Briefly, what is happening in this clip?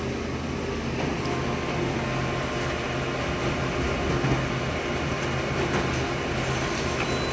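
Office colour laser multifunction copier running a single full-colour copy: a steady machine hum that grows gradually louder, with a few clicks along the way, as the sheet is fed through and printed.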